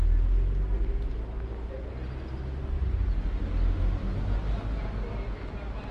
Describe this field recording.
“Posting postcards in a rainy day at the time of covid19” Soundwalk, Chapter LIX of Ascolto il tuo cuore, città. I listen to your heart, city. Tuesday April 28th 2020. Walking to outdoor market and posting postcard, San Salvario district, forty nine days after emergency disposition due to the epidemic of COVID19. Start at 11:23 a.m., end at h. 11:50 A.m. duration of recording 27’17”, The entire path is associated with a synchronized GPS track recorded in the (kml, gpx, kmz) files downloadable here: